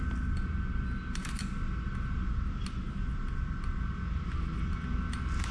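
Steady low hum with a faint steady whine behind it and a few light clicks, as pliers and a driver bit are fitted onto the nut and screw of a small aluminium heat sink. The driver is not running.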